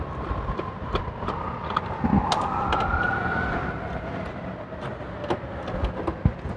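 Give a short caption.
Sharp clicks and knocks of a screwdriver and hard plastic parts as the air-filter housing is worked loose. Behind them a faint tone glides slowly down in pitch.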